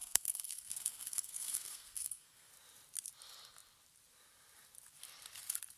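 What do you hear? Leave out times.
Dry leaf litter and twigs rustling and crackling close up, in irregular bursts with sharp little snaps, as someone moves a hand through the forest floor.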